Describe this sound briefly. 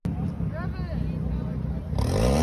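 Performance car engines accelerating hard in a run of separate clips, the revs climbing, dropping at each gear change and climbing again.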